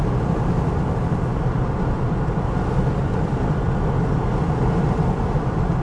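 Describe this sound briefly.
Car driving along a road, heard from inside the cabin: steady engine and road noise, strongest in the low end, with no breaks or changes.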